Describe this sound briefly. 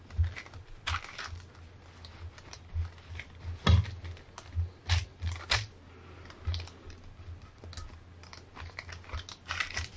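Fingers pressing and patting a sheet of dough down onto parchment paper: scattered soft taps and paper rustles, with a few sharper taps, over a steady low hum.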